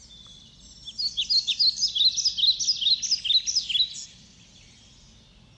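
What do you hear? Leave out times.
Small birds chirping in quick, high, gliding notes.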